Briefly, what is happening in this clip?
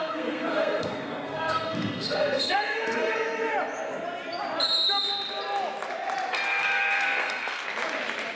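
Basketball bouncing on a gym floor during game play, with players and spectators talking throughout.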